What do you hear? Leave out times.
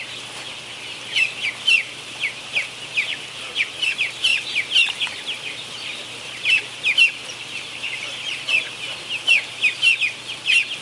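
A flock of young broiler chickens peeping continuously.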